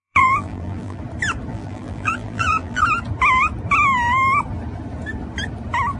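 Yorkshire terrier puppy whimpering: a run of short, high-pitched whines that slide up and down in pitch, the longest a little past the middle, then a few fainter ones near the end.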